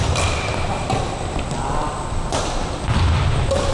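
Badminton rally: several sharp racket hits on the shuttlecock, roughly a second apart, with shoe squeaks on the hardwood court in a large, echoing gym.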